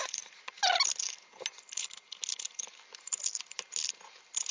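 Metal screw bands being twisted down by hand onto small glass mason jars: irregular scraping and light clicking of the metal threads on the glass.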